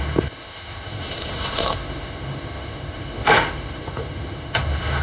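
Wooden spatula stirring thick chicken dal in a non-stick pan, with low sizzling and four sharp knocks of the spatula against the pan, the loudest about three seconds in.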